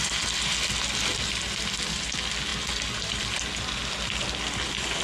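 Flour-dredged chicken thighs sizzling in hot melted butter in a metal pot as more thighs are laid in: a steady hiss with scattered small pops and crackles, the start of browning.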